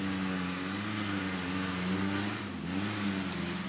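Off-road 4x4's engine running, its revs rising and falling gently.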